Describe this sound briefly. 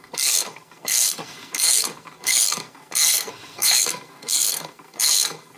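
Ratchet wrench tightening a propeller nut onto an outboard's prop shaft.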